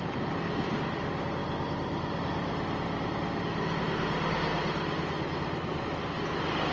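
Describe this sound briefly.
Caterpillar diesel engine of a Peterbilt 362 cabover truck running at low speed, heard from inside the cab, its note shifting as the truck creeps along.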